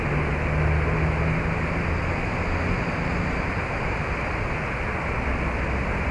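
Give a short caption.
Steady rushing outdoor ambience with a low, uneven rumble underneath, unbroken throughout.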